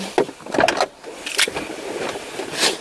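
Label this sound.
car interior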